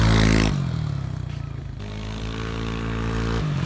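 Yamaha N-Max 155 scooter's single-cylinder four-stroke engine running through an aftermarket Pro Speed street-legal exhaust as it is ridden, a soft, mellow exhaust note. It is loudest in the first half second, settles to a steady note, and grows louder again near the end, with the pitch shifting abruptly twice.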